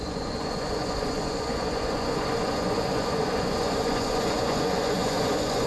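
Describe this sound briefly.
Naturehike mini folding gas stove burning on an iso-butane canister: the steady hiss of the burner flame, growing gradually louder as the valve is turned up.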